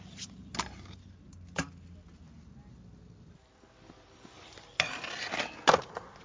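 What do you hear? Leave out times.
Pro scooter wheels rolling on skatepark concrete, with sharp clacks and a few loud smacks as the scooter lands and hits the ground.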